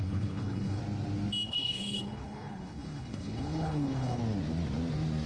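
A column of motorcycles riding past one after another, their engines revving up and down as each goes by. A short high-pitched beep sounds about one and a half seconds in.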